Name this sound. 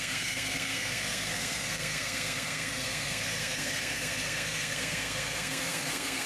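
steam locomotive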